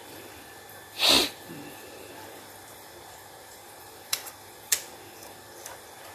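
A short, sharp breath through the nose about half a second in, then two small clicks from handling the plastic wireless-microphone body, over faint room tone.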